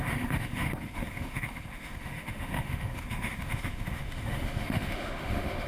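Mountain bike rolling down a rocky trail, rattling and clattering over the stones, with two sharp knocks about half a second and half a second in. Wind rushes over the microphone.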